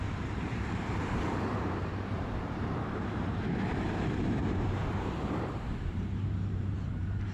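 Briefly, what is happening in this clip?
Small waves breaking and washing up the sand.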